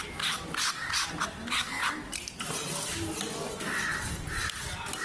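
A heavy cleaver-type fish knife scraping and cutting through skipjack tuna flesh in quick strokes, about three a second, for the first half. Crows cawing in the background near the end.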